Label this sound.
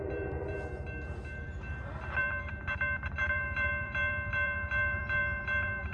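train horn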